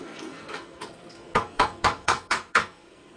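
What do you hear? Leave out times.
A wooden spoon stirring nutrient solution in a plastic 5-gallon bucket, knocking against the bucket's sides. Scattered clicks and knocks.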